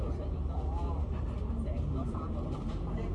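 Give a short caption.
Alexander Dennis Enviro500 MMC double-decker bus's Cummins ISL 8.9-litre diesel engine running as the bus drives, heard from inside the cabin: a deep rumble that swells louder and eases back several times.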